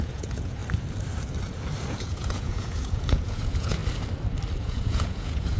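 Woven plastic sacks rustling and crinkling as they are handled and threads are pulled from the frayed edge, with faint scattered ticks and one sharper click about three seconds in.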